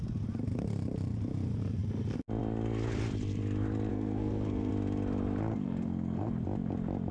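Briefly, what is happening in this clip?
Small single-cylinder four-stroke pit bike engine revving under the rider, its pitch rising and falling over and over as the throttle opens and closes and the gears change, with a steady rush of wind on the helmet-mounted microphone.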